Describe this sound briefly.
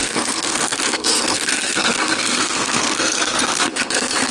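Stick (arc) welder crackling steadily while welding steel inside a truck wheel.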